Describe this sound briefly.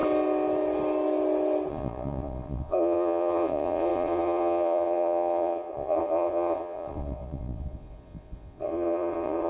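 Nathan K5LA five-chime air horn (bells 1, 2, 3a, 4, 5) blowing from a passing vehicle.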